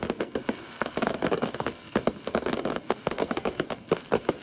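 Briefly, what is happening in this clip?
Fireworks display: a dense, continuous barrage of rapid bangs and pops from aerial shells and cakes going off one after another.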